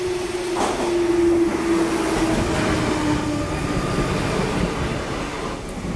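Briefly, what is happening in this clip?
Double-deck electric commuter train running along the platform close by, its wheels clattering over the rails.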